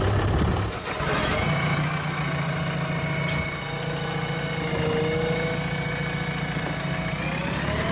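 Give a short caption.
Swaraj tractor's diesel engine starting abruptly and running, its level rising and falling as it is revved.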